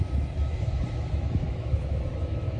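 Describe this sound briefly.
Airbus A320 airliner's jet engines rumbling steadily as it rolls along the runway.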